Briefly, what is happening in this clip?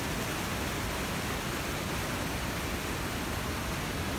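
Steady, loud rush of the Iguazu Falls cascades and the white water below them, an even noise with no breaks.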